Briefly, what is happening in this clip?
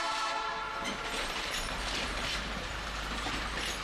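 Narrow-gauge passenger train going by.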